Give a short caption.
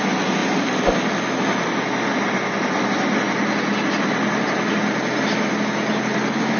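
Turbocharged Nissan UD diesel truck engine running under way, heard from the cab with the window open.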